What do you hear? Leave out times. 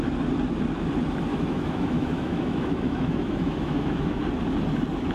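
Heavy diesel machinery running steadily.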